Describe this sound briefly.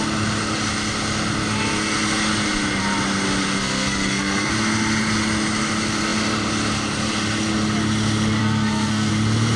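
Jet ski engine running with a steady pitch over a constant rushing noise.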